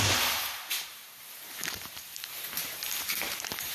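A bathroom vanity cabinet door shut with one sharp knock right at the start, followed by a few faint clicks and taps.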